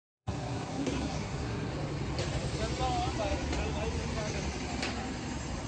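Steady street traffic noise with a heavy low rumble, cutting in abruptly after a brief silence, with a few sharp clicks and faint voices about halfway through.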